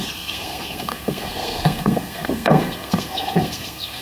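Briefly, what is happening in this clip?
Distant, irregular knocks and clunks of roof work.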